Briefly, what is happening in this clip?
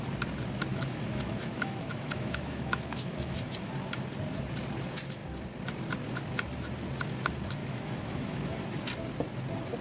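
Chef's knife slicing shallots on a plastic cutting board: many light, irregular clicks of the blade meeting the board, over a steady background rush.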